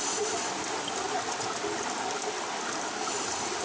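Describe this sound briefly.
Underwater recording.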